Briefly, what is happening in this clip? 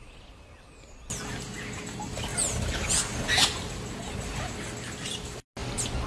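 Wild birds calling and singing. A fast run of high repeated notes comes first.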